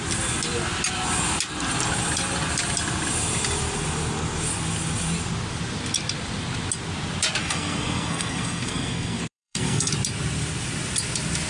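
A vehicle engine running steadily in the background, with scattered light metallic clicks of hand tools on the valve gear. The sound cuts out for a moment about nine and a half seconds in.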